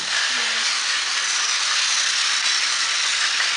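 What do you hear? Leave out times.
Tomy toy trains running on plastic track: a steady, even whirring hiss of their small motors and wheels.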